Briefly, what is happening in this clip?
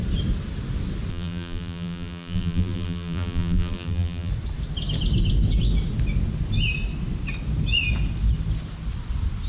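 Small songbirds chirping and trilling on and off throughout, over rustling and shuffling in dry fallen leaves as someone moves about on foot.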